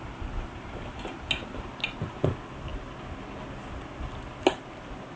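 Packaging and plastic accessories of a boxed action camera being handled: a handful of light clicks and taps, the sharpest about four and a half seconds in.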